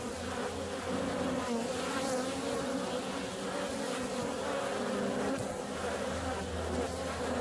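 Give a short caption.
Honeybees buzzing in flight at the hive entrance: a steady, wavering hum of many bees, swelling briefly now and then.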